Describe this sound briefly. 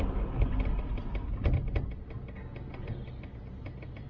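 Cable car cabin running over a lift tower's sheaves: a low mechanical rumble and clatter.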